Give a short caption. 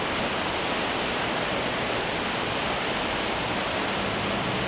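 A steady rushing noise.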